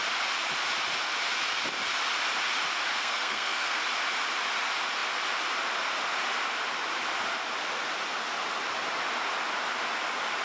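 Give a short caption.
Heavy rainstorm: a steady loud rush of downpour, with gusts of wind buffeting the microphone now and then.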